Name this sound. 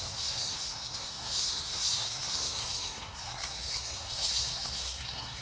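insects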